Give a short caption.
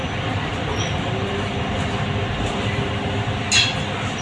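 Cabin noise inside a moving electric trolleybus: a steady rumble from the tyres and body.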